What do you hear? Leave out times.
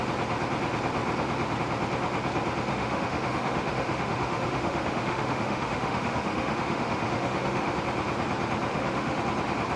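A small tour boat's engine running steadily under way, a loud, even, rapid chugging that holds one pitch.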